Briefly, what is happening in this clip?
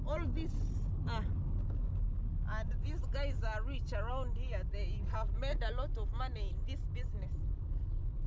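Inside a moving car: a steady low rumble of engine and tyre noise while driving on an unpaved road, with people's voices talking at several points.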